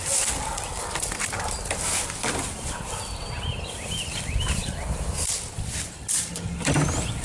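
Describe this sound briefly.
Dry, brittle stick weeds being pulled and broken off by hand, with irregular crackling, rustling and sharp snaps of stems.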